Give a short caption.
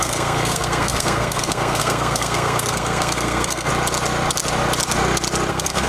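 Hooves of a horse pulling a light two-wheeled rekla racing cart, clattering fast on the paved road, with voices going on over them throughout.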